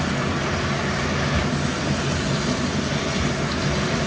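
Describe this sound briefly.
Steady hiss and hum of a wok cooking on an induction hob, with a spatula stirring and scraping tofu skin and peppers in the nonstick wok.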